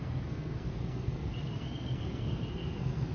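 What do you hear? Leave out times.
Steady low rumble of ambient noise.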